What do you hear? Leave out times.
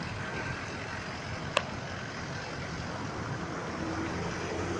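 Steady noise of vehicles running in a flooded street.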